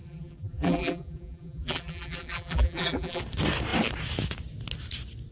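Handling noise as the camera is picked up and moved: a sharp knock about a second in, then a run of irregular rubbing and scraping clicks against the microphone.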